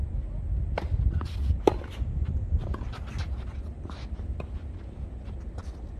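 Tennis balls struck with rackets in a doubles rally: a few sharp pops about a second apart, the loudest about two seconds in, with shoes scuffing on the court and a steady low rumble underneath.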